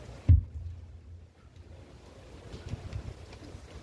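A single low thump about half a second in, then a low rumble: handling and wind noise on a handheld microphone.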